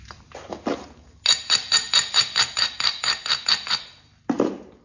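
A hand-held abrading stone rubbed back and forth along the edge of a heat-treated chert biface, a quick even run of about five clinking strokes a second after a few scattered scrapes. A single louder knock near the end.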